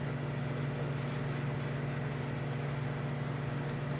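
Emerson microwave oven running with a steady, unchanging low hum while it heats incandescent light bulbs.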